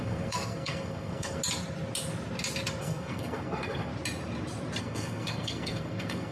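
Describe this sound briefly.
Irregular light clicks and taps of metal parts and hand tools being handled, with a few brighter ringing metallic clinks, over a low steady hum.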